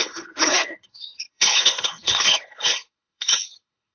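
Dishes and cutlery clinking and clattering in a string of irregular bursts, picked up by a participant's open microphone on a video call and cut into pieces by its noise gate; the lecturer takes it for someone having breakfast.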